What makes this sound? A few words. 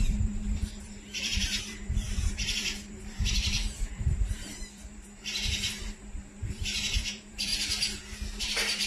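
parakeet chick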